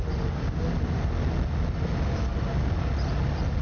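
Steady low rumble of motor vehicle engines and street traffic.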